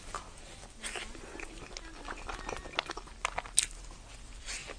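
Close-up eating sounds of a person biting into and chewing a soft apple-shaped mousse cake, with many short sharp mouth clicks.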